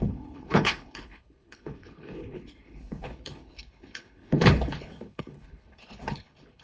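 Clunks and small rattles of a Stihl MS461 chainsaw being handled during teardown, parts knocked and shifted by hand, with two louder knocks about half a second in and about four and a half seconds in.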